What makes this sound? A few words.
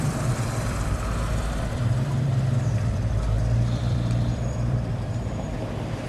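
car engine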